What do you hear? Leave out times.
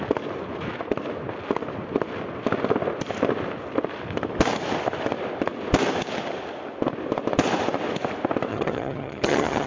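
Fireworks going off in a dense, continuous barrage of bangs and crackles.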